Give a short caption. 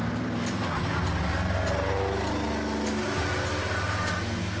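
Diesel engines of two semi-truck prime movers running hard under full acceleration on a drag strip: a loud, continuous low drone whose pitch shifts as they pull away.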